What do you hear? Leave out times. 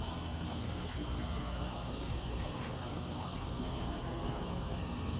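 Crickets chirping in a steady, high-pitched chorus that runs on without a break.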